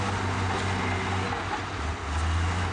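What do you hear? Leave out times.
Komatsu crawler bulldozer's diesel engine running under load as it pushes rock and dirt, its low note dipping and rising several times.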